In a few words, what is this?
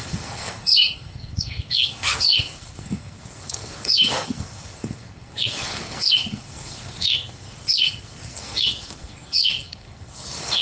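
chirping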